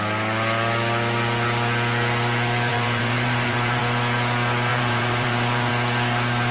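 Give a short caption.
Suzuki car engine on a motorized hang-glider trike driving a new 171 cm propeller at full throttle in a static thrust test. The engine and propeller rise in pitch as it is throttled up, run steady at about 6,200 rpm while pulling over 190 kg.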